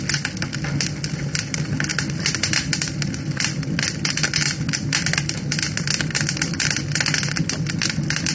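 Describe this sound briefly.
Wood fire burning in a fireplace and crackling: a dense, irregular stream of small pops and snaps over a low, steady sound of the flames.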